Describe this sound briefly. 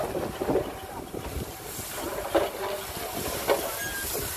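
Heavy construction machinery's diesel engine running with a steady low rumble, wind buffeting the microphone, and scattered knocks throughout.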